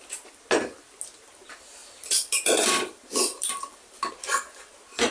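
A metal spoon clinking and scraping against a stainless steel rice pot as rice is scooped out, with scattered clinks of dishes. The loudest part is a longer scrape a little past the middle.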